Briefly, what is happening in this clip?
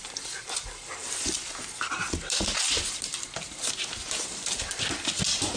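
A Bernese mountain dog puppy and a raccoon scuffling together on a tile floor: many irregular clicks and knocks of paws and claws on the tiles.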